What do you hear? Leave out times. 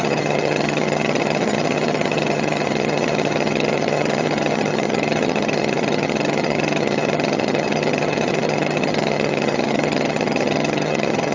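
DLE 30cc single-cylinder two-stroke gasoline engine on an RC biplane running steadily while it is being broken in on the ground, with the propeller spinning.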